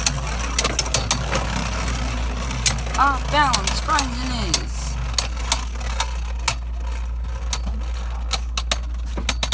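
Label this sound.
spinning top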